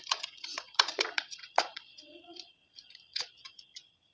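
A metal spoon stirring a thick mayonnaise-and-cream sauce in a white bowl, clicking and scraping against the bowl several times a second. After about two seconds the clicks slow to a few scattered taps.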